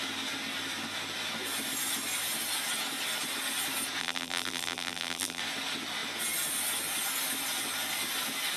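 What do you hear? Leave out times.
Vertical band saw running steadily while logs are pushed through the blade and sawn into slabs: a continuous mechanical noise with a low hum, and a high hiss that comes and goes several times.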